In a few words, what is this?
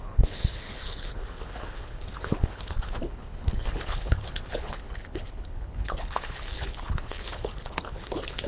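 stream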